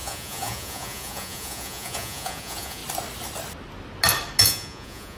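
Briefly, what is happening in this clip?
Eggs tapped against the rim of a glass mixing bowl to crack them.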